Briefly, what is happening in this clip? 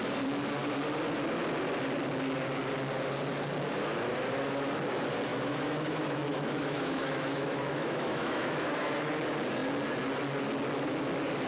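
A pack of racing ATV engines running together at full race pace, their pitches rising and falling as the riders throttle through the turns, with no break in the sound.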